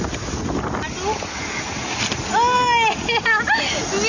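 Wind buffeting the microphone, a dense low rumble throughout. A voice calls out about halfway through, one long held call followed by a few short sounds.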